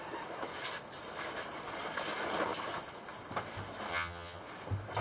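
Rustling and small clicks of a nylon hydration backpack being handled, with a few soft thumps near the end.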